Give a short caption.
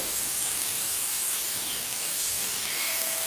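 Compressed air hissing steadily out of a full air-compressor receiver tank through an opened valve at its base, bleeding the tank pressure down.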